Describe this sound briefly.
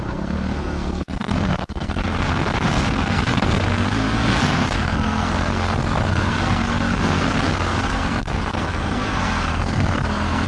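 Motocross bike engine running and revving up and down as it rides over sand dunes, heard through an onboard camera with wind rushing over the microphone.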